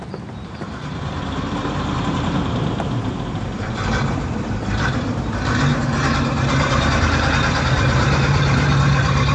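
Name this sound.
truck engine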